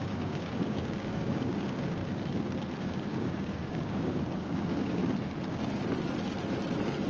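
Steady noise of a car driving through torrential rain on a flooded street, heard from inside the cabin: rain on the car and tyres running through standing water.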